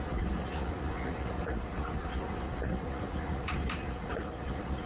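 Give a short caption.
Steady low rumbling background noise with a faint steady hum, broken by a few light clicks.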